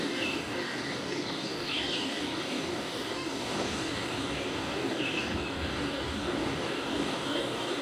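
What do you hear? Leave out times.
Steady rushing sound like running water from a stream, with a few short high chirps like birds now and then.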